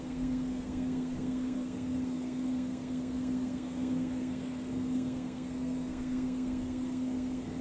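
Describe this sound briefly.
Interior of a Siemens S200 light-rail car in motion: a steady hum over wheel-and-track rumble, with a few faint rising whines from its IGBT-VVVF traction drive.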